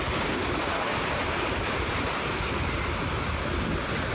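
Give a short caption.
Ocean surf breaking on a sandy beach.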